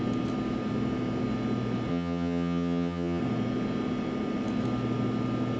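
Steady background hum and hiss, unchanging, with no distinct events.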